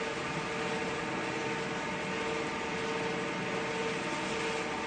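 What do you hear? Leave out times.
Veneer glue spreader running.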